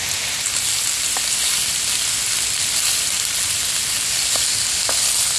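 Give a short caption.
Food sizzling and frying in a pan, a steady hiss with small crackles.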